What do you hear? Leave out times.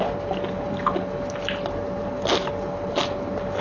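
Close-miked chewing of sea grapes and a spicy oyster salad with crispy fried shallots.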